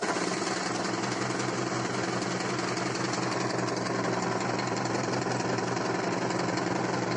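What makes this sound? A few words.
sewing machine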